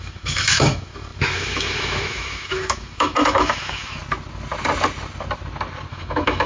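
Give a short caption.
Light clicks and taps of a screwdriver and a 2.5-inch drive caddy being handled inside an HP EliteDesk mini PC's chassis as the drive is taken out, coming in small scattered clusters.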